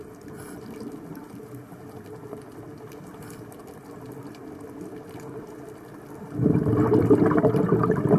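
Underwater sound picked up by a camera inside a sealed dive housing: a steady muffled water wash, then a much louder bubbling rush about six and a half seconds in, like a scuba diver's exhaled regulator bubbles.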